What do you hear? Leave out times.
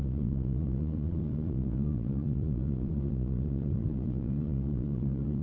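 Steady drone of a Boeing 737-800's CFM56-7B turbofan engines and rushing airflow, heard inside the cabin during the climb-out after takeoff.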